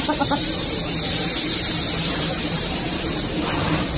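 Bean sprouts sizzling in a hot wok over a roaring gas wok burner, with a quick run of metal spatula clinks against the wok near the start.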